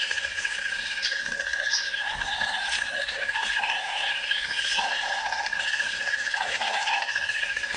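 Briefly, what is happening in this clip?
Forest ambience of many small birds chirping and twittering over a steady high-pitched drone.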